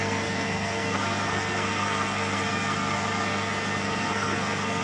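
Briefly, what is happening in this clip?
Metal lathe running steadily while a cutting tool turns a small metal shaft down to size.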